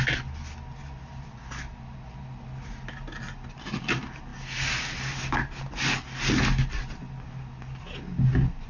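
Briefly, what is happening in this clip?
Cardboard packaging being opened and handled: flaps pulled back and the inner box slid out, with scattered clicks and taps and a few short scraping, tearing bursts of cardboard on cardboard.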